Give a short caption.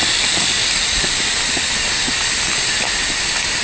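Steady high-pitched drone of rainforest insects such as cicadas, holding an even shrill pitch without a break.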